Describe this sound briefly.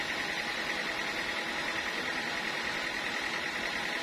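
Vertical band sawmill ripping dry teak timber lengthwise: a steady hiss of the blade cutting through the wood over the machine's running, with a steady high whine.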